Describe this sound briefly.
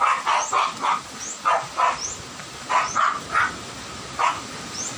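A dog barking repeatedly in clusters of short barks, over the steady rush of strong wind and rain.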